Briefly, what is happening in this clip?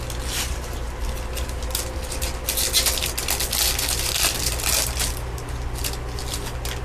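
Baseball trading cards being handled and flicked through, sliding against each other in a stack: dry rustling swishes that come in two longer spells, with light card clicks between, over a steady low hum.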